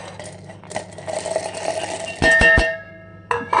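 Roasted, peeled peanuts poured from a steel plate into a stainless-steel mixer-grinder jar: a rattling slide of nuts, then three sharp, ringing metal clanks as the plate knocks against the jar.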